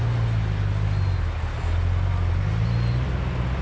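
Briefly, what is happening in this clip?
Series 3 Land Rover's engine running as the vehicle drives off, a low steady note that shifts in pitch several times.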